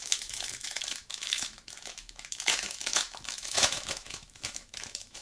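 Foil-lined trading-card pack being torn open and pulled apart by hand: irregular bursts of crinkling and crackling, loudest about two and a half and three and a half seconds in.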